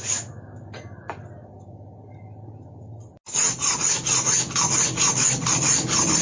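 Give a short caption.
Hand file rasping back and forth over hardened steel in rapid, regular strokes. The file doesn't catch, which the smith takes as the sign that the steel is well hardened.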